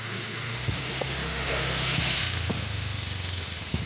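A volleyball being struck several times in a rally, sharp slaps spread through the few seconds, the strongest about a second, two seconds and four seconds in. Under them runs a steady low motor hum, with faint voices of players.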